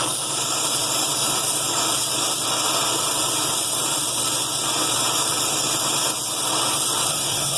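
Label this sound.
brazing torch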